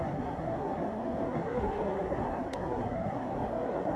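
Tropical-storm wind buffeting the microphone in a steady low rumble, mixed with storm waves splashing over a waterfront railing onto flooded pavement. A faint brief tick about two-thirds through.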